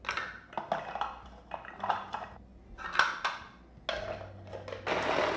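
Electric mini food chopper mincing garlic: irregular plastic knocks and clatter from handling the bowl and lid, then the motor starts with a low hum about four seconds in and turns into a loud, steady whirring chop near the end.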